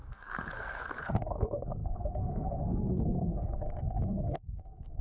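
Underwater sound as a snorkeller swims in shallow, silty water: a short hiss of water over the microphone, then muffled water rushing with many scattered clicks. It drops out briefly nearly four and a half seconds in.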